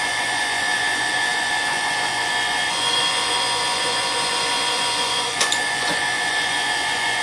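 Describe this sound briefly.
Motor-driven jeweller's rolling mill running steadily as a soft 24k gold strip passes through its steel rollers: a steady electric gear-motor whine whose pitch steps slightly a few times.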